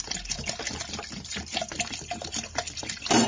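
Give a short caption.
Water pouring from a jug into a steel cooking pot of mutton and masala for biryani, splashing into the liquid.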